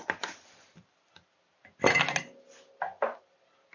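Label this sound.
soldering iron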